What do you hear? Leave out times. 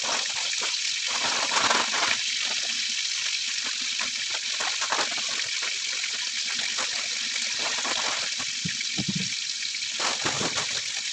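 Chicken pieces with garlic frying in butter in a pan.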